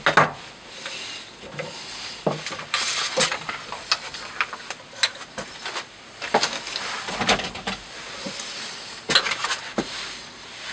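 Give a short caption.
Scattered knocks, clicks and rubbing from hands working a bench-mounted rope-cutting test rig: emptying the tray of cut rope pieces, feeding a new length of rope through the guide and setting the heavy weight disc on the knife holder.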